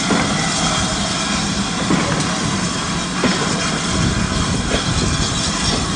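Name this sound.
steam locomotive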